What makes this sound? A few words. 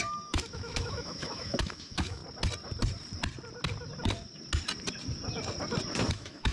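hoe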